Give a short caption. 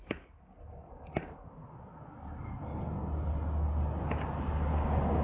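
Sharp clicks and taps from a spoked wheel and tyre being handled by hand.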